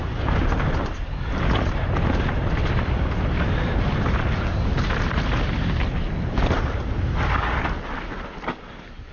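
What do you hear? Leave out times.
Downhill mountain bike descending a dirt trail at speed, heard from a camera on the rider: heavy wind rush on the microphone with tyre roar on the dirt and rattling knocks of the bike over roots and bumps.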